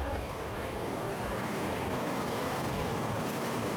Chenggong Township, Taiwan - the waves and Rock
Sound of the waves, on the rocky shore, Very hot weather
Zoom H2n MS+ XY